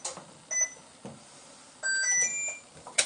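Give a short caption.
Induction cooktop control panel beeping: two short beeps.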